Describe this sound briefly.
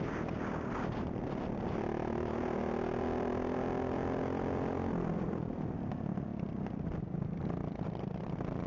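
Racing ride-on lawnmower engine at high revs, heard onboard. The pitch drops and climbs again several times as the throttle is eased and reopened through the turns.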